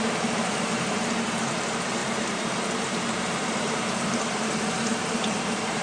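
Onion pakodas (onion bhaji) sizzling steadily as they deep-fry in hot oil in a frying pan, with a steady low hum underneath.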